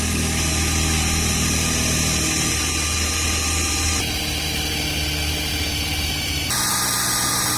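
DeWalt cordless drill running steadily under load, driving a drill-paddle propeller shaft in the water to push an inflatable raft. Its tone shifts abruptly about three and a half and six and a half seconds in.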